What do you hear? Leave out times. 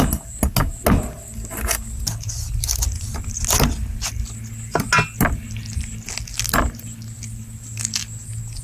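Cleavers knocking on wooden chopping boards as quail are cut up.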